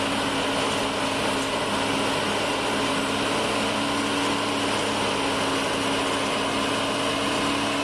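Duomatic railway track tamping (packing) machine working: a loud, steady din of engine and machinery, with a low hum that fades in and out.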